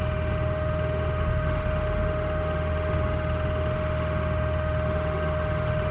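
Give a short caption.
A tow truck's engine idling steadily, a low even drone with a constant whine above it.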